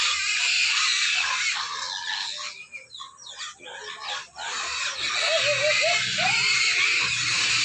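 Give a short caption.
Pigs squealing and screaming almost without pause, the noise hungry pigs make when waiting to be fed.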